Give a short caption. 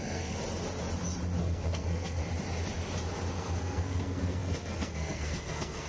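NI Railways Class 3000 diesel multiple unit running past at close range and pulling away: a steady low drone from its diesel engines, with the rumble of wheels on the rails.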